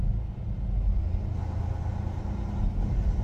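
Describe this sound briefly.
Semi-truck's diesel engine running under way, heard inside the cab with tyre and road noise.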